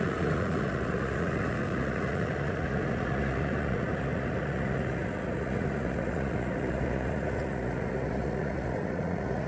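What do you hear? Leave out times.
Farm tractor's diesel engine running steadily under load as it drags a tillage implement through a flooded rice paddy.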